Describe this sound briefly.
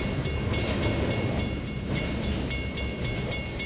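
Autorack and double-stack container freight cars rolling past: a steady rumble of steel wheels on rail, with quick, regular clicking as the wheels cross rail joints.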